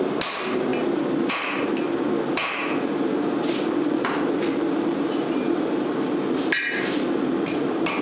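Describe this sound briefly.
Blacksmith's hammer striking hot steel on an anvil, with a metallic ring after each blow. The blows come in uneven runs, some quick series of lighter taps, over a steady hum.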